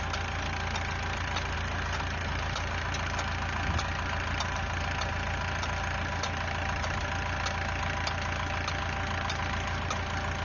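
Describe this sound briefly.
Tractor engine running steadily while pulling a two-row vegetable transplanter.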